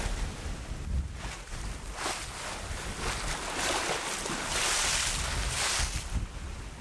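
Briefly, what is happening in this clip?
Wind buffeting the microphone over the rush of waves breaking and water streaming along a sailboat's hull as it sails fast on the open ocean.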